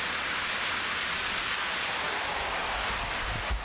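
Heavy thunderstorm rain pouring down steadily, with wind buffeting the microphone in low rumbles and a stronger gust hitting it near the end.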